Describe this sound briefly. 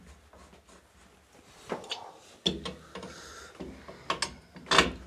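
A tool scraping and clicking on the threaded fittings of an old household water filter as it is worked loose from the pipe, in irregular strokes.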